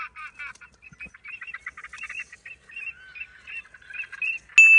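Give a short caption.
A flock of waterfowl calling overhead in a fast, dense chatter of short calls.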